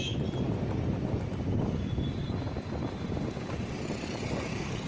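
Road noise from a moving vehicle at speed on a highway: a steady low rumble with wind buffeting on the microphone.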